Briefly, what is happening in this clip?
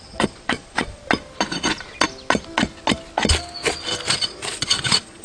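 A knife chopping and shaving a wooden stick.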